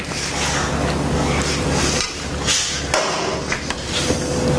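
Cooked ground lamb being scooped and spread onto a tortilla: steady scraping with a few sharp knocks of a utensil.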